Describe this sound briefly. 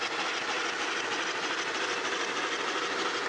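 Model steam locomotive's chime whistle, several notes together, blowing the grade-crossing signal: long, long, short, long.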